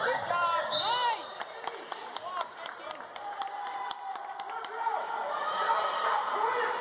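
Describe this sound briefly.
A basketball being dribbled on a hardwood gym floor.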